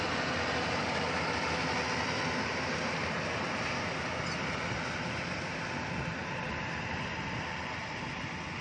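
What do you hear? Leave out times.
Yanmar AW-82V rice combine harvester running steadily as it cuts and threshes, its engine and threshing machinery growing fainter as it moves away.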